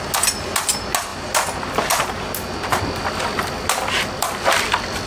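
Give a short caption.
Cleaver chopping young green coconuts off their bunch stalk.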